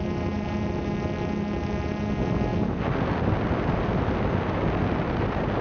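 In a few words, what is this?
drone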